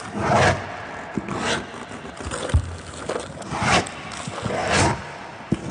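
Rough scraping strokes repeating about once a second, each a short rising-and-fading swell, with soft low knocks between them: a sound-design track built from raw sounds of structures.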